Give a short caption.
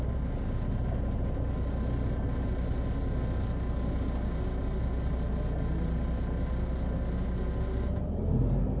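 Volvo 8700LE B7RLE city bus with its six-cylinder diesel running steadily.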